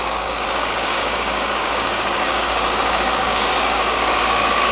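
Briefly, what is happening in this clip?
Distant vehicle engines running steadily, a tractor-type vehicle and a car heard across open snow.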